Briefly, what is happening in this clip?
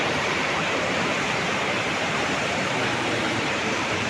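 Floodwater rushing in a steady, even roar with no breaks.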